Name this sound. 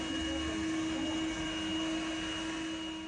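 window-cleaning robot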